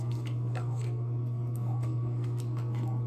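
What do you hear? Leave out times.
Dishwasher running in the background, a steady low hum, with frequent light clicks and taps from cardboard flash cards being handled and flipped.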